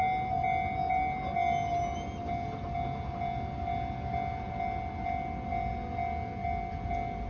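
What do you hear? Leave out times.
Japanese level-crossing warning bell ringing rhythmically as a Keihan electric train approaches.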